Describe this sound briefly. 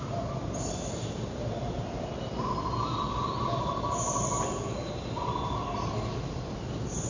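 Birds calling.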